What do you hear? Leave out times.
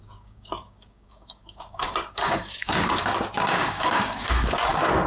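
A small flathead screwdriver prying at plastic wire harness connectors on a car's LED headlight: irregular clicks, scrapes and knocks of plastic on plastic and metal, with the headlight housing rattling as it is handled.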